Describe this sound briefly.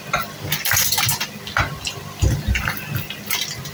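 Aluminium foil over a baking dish crinkling and clicking lightly now and then, over a faint low hum.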